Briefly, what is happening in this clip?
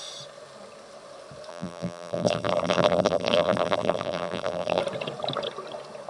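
Scuba diver breathing through a regulator underwater: rushes of exhaled bubbles alternating with short hissing inhalations, heard through the camera housing.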